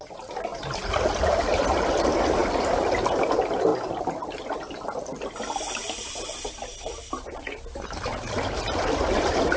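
Steady sound of moving water, a dense bubbling and rushing that fades in at the start, eases off in the middle and swells again before cutting off at the end.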